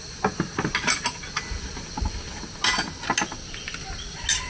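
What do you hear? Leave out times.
Puff puff balls deep-frying in hot oil in a metal pan, a steady sizzle.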